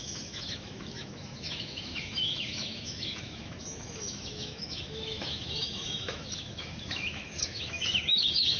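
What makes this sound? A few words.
birds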